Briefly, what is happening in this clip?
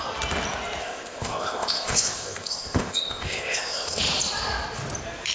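A basketball being dribbled and bouncing on a hardwood gym floor during a game, with repeated knocks. Players and onlookers call out, and the sound echoes around the large hall.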